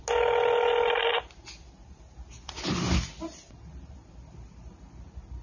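A telephone ringing tone heard over a mobile phone's speaker as an outgoing call rings: one ring about a second long near the start. A soft low rustle follows about two and a half seconds in.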